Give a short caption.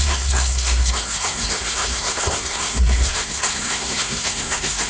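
A folded rag pad wiped and rubbed over a guitar's spruce top as deep red dye is worked in: faint, steady scuffing strokes.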